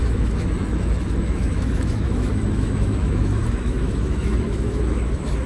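Xiaomi Mi 1S electric scooter riding over paving, with a steady low rumble of its tyres and the wind.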